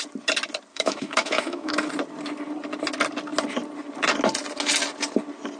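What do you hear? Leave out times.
Plastic LEGO bricks clicking and rattling as they are picked up, pressed together and set down on a wooden table: many small irregular clicks.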